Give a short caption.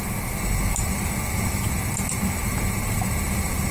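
Scattered sharp clicks from computer mouse and keyboard use: single clicks and quick runs of three or four, over a low steady hum.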